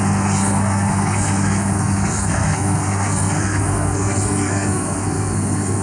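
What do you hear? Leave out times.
Outdoor evening ambience of insects trilling steadily over a steady low hum.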